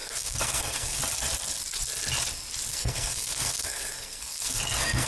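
Gloved hand scooping and squeezing minced pork and back-fat sausage mass in a metal bowl: wet squelching and smacking, with a couple of sharp knocks against the bowl about three and five seconds in.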